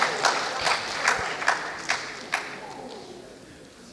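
Audience applause: scattered hand claps that thin out and fade away about three seconds in.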